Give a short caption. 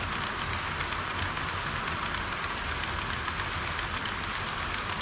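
HO-scale model trains rolling past on sectional track: a KiHa 40-series diesel railcar set and a train of tank wagons, their wheels giving a steady rattling whir over the rails.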